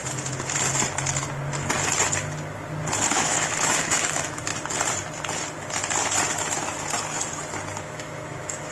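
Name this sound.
plastic packaging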